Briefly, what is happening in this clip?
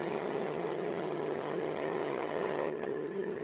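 NASCAR Whelen Euroseries stock cars' V8 engines running at race speed, a steady loud engine sound as several cars pass on the track one after another.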